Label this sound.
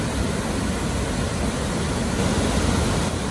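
waterfall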